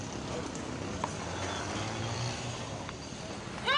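Outdoor background ambience: a steady low noise bed with a few faint clicks and knocks, one sharper about a second in. A sustained pitched note, sung or played, starts just at the end.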